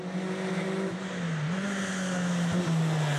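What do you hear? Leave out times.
Rally car engine revving hard, its pitch climbing and dropping again and again as the driver accelerates, shifts and lifts.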